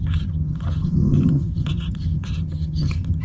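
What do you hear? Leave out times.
Newborn French bulldog puppies nursing: wet suckling clicks and smacks.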